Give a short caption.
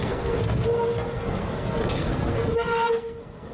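RVZ-6 two-car tram running past close by, its running gear rumbling on the track.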